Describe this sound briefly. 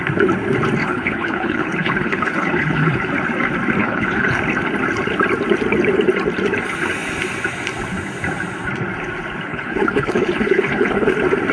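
Scuba regulator breathing heard underwater through a camera housing.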